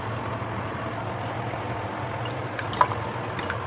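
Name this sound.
grater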